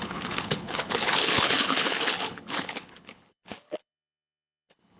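Parchment paper crinkling as it is lifted, loaded with dry beans used as pie weights, out of a blind-baked pie crust and into a colander. The crinkling fades out about two and a half seconds in, with one short rustle just before a moment of total silence.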